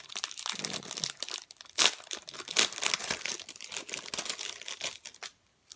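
Crinkly packaging crackling and rustling as hands unwrap a piece of jewelry, with two sharper crackles about two and three seconds in; it stops shortly before the end.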